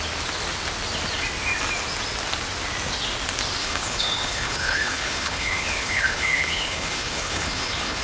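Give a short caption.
Light rain falling on woodland foliage, a steady patter, with small birds chirping now and then.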